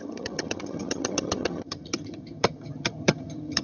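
Screwdriver tip clicking and scraping against the rim and lid of a metal tin as the lid is pried open, in a quick irregular run of sharp clicks that thins out about halfway through. A steady low engine-like hum runs underneath.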